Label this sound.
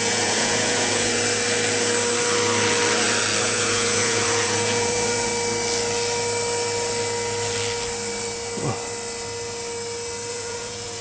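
RC helicopter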